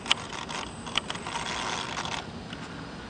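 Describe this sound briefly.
Radio-controlled 1/10-scale on-road touring car running on rough asphalt.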